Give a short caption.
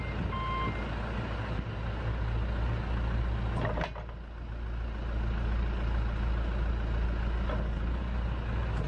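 John Deere 310SG backhoe's four-cylinder turbo diesel running.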